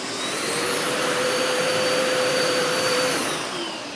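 Festool CTMC SYS cordless dust extractor's 36-volt turbine starting up when the button on its Bluetooth remote is pressed. Its whine rises in pitch, runs steadily for about two seconds, then winds down near the end as the motor shuts off.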